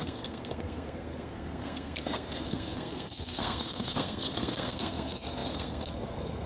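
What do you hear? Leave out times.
Footsteps crunching and scuffing on icy slush and packed snow, with scattered light clicks.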